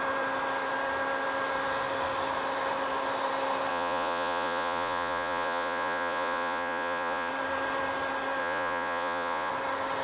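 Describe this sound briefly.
Handheld electric heat gun running steadily, a constant blowing rush with a low hum, as it dries cyanotype sensitizer on paper.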